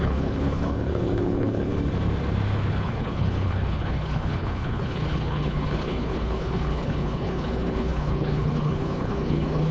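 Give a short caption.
Motorcycle running on Meerkat Norton-style exhausts while being ridden along a road. The exhaust note is steady, with its pitch stepping up and down several times as throttle and gears change, over a constant rush of wind and road noise.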